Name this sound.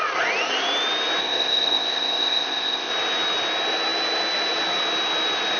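belt sander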